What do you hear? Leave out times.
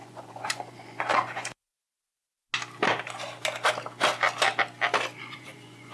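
Hard plastic housing of a Lidl SAS 7.2 A2 handheld vacuum cleaner being handled and prised apart: scattered clicks, knocks and rubbing of plastic on plastic.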